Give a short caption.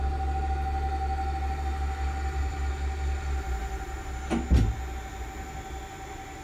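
Siemens servo motor and its SIMODRIVE 611 single-axis drive module (6SN1123-1AA01-0FA1) running on test, with a steady low hum and a constant whine.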